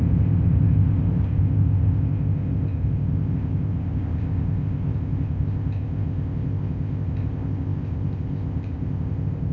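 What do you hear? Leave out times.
A heavy engine running steadily with a low drone.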